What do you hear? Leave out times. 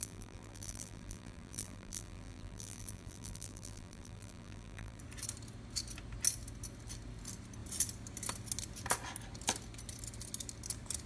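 A bunch of metal keys jangling and clinking in the keyhole of a steel safe as a monkey fumbles with them, in irregular spells of small metallic taps.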